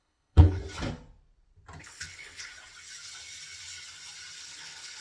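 A stainless saucepan clunks down into the steel kitchen sink, once and loudly, then about two seconds in a tap starts running with a steady hiss.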